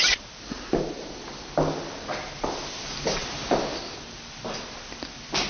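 A loud burst of static-like noise with a falling sweep, under a second long, from a video glitch transition. It is followed by faint, irregular footsteps on a debris-littered floor.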